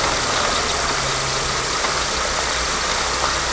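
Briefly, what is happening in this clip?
A 4x4's engine running at low speed off-road, heard from inside the cab.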